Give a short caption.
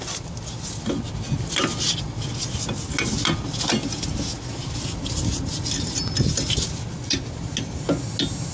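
Irregular light metallic clicks and clinks as new disc brake pads are handled and seated in a 1990 Buick LeSabre's front brake caliper, with a few sharper clicks scattered through.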